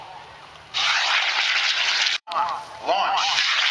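Model rocket motors firing at lift-off: a loud rushing hiss starts about a second in and is cut off abruptly, then after a loudspeaker voice a second launch begins near the end.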